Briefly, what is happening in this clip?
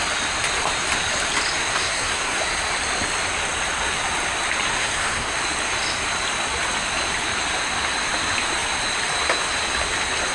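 Night insects calling.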